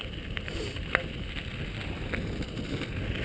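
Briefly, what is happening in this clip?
Wind rushing over a helmet camera's microphone and mountain bike tyres rolling over a gravel dirt road on a fast descent.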